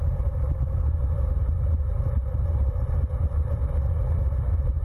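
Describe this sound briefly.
Steady wind buffeting and tyre rumble on asphalt, picked up by a handlebar-mounted camera on a road bike riding along. A loud, unbroken low rush with no separate events.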